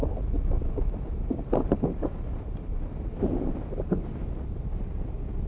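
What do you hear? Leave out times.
Wind rushing over the camera microphone on a moving Yamaha Tracer 9 GT motorcycle, with the bike's three-cylinder engine running underneath.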